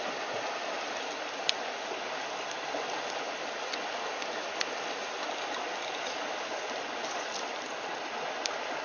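Steady rushing hiss of flowing water, with a few sharp crackles from a small ember campfire.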